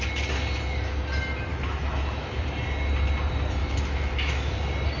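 Diesel locomotive approaching from a distance: a steady low rumble, with a few short, sharp higher-pitched sounds from the rails and wheels.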